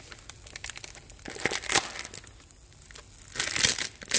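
Plastic bacon packet crinkling as hands struggle to tear it open, in two louder bursts: about one and a half seconds in and again near the end.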